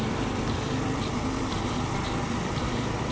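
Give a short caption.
A Trailmaster Hurricane minibike's single-cylinder four-stroke engine running steadily while ridden along a paved road.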